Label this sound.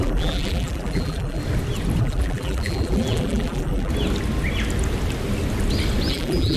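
thunderstorm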